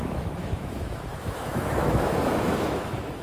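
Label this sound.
ocean waves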